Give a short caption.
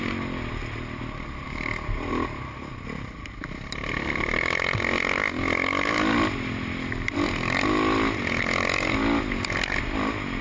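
Dirt bike engine under way on a dirt trail, its pitch rising and falling again and again as the rider opens and closes the throttle. Heard close from the rider's helmet.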